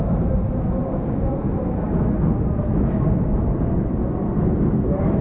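Electric commuter train running alongside a station platform: a steady, loud low noise with no breaks.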